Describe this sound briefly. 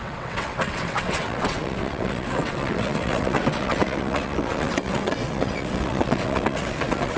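Freight train's gondola cars rolling past on jointed track: steady rumble of steel wheels on rail, with irregular clicking and clattering as the wheels cross rail joints.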